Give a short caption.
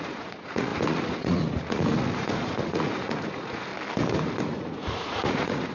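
Fireworks display: aerial shells bursting in a continuous barrage.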